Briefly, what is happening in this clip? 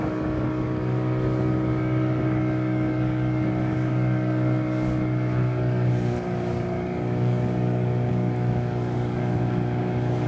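Small motorboat's engine running steadily, heard from aboard, over water and wind noise.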